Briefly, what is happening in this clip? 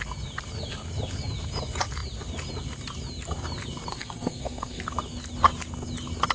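Eating with chopsticks from a glass bowl: scattered light clicks and chewing, over birds chirping busily in the background.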